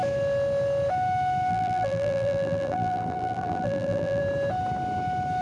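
Railway level-crossing alarm sounding its two-tone warning, a higher and a lower tone alternating steadily about once a second. Underneath is the low rumble of road traffic waiting at the crossing.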